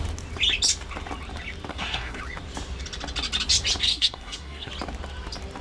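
Budgerigars pecking and cracking seed, a run of small rapid clicks, with short bursts of high chirping about a second in and again around three to four seconds in.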